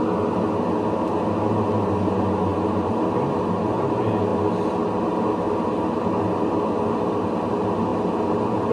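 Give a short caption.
Paint booth exhaust fan running steadily: a loud, even rush of air with a low hum.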